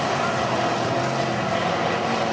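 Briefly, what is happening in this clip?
A pack of non-wing sprint cars racing on a dirt oval, their V8 engines running hard, with pitches that rise and fall as the cars go through the turns, heard from the grandstand.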